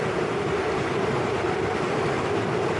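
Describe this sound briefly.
A small boat's motor running steadily over the rush of river rapids.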